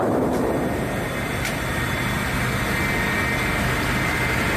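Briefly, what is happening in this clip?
Two-shaft circular-saw canter (PR Forta 630, two 37 kW motors) running at full feed speed while sawing a log into a beam, with saws, chain feed and conveyors going together.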